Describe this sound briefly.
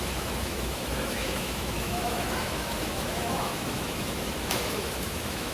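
Badminton rackets hitting a shuttlecock in rallies, about five sharp hits at uneven intervals, over a steady hiss of hall noise and distant voices.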